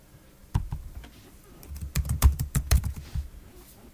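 Typing on a computer keyboard: a couple of separate key presses, then a quick run of keystrokes about two seconds in as a word is typed.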